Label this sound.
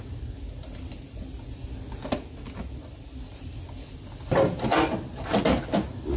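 ratchet wrench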